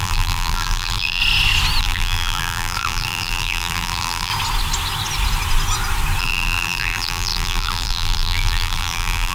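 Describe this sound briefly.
Fledgling bald eagle calling.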